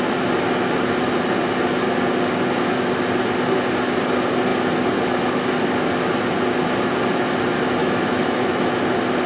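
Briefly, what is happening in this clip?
1978 GE Dual Wave microwave oven running with a steady hum.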